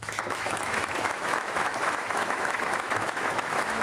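Audience applauding. It breaks out suddenly just after the start and keeps up steadily.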